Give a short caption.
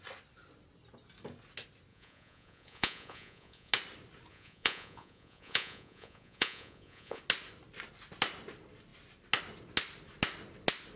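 Hammers striking a red-hot leaf-spring blade on a steel post anvil, a sledgehammer among them, forging it into a cleaver.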